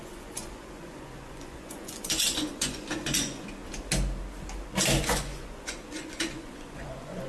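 Pipe wrench knocking and clicking against the brass headgear of a tap as the headgear is tightened back down after a washer change. It is a handful of separate sharp metal clicks, the loudest about five seconds in.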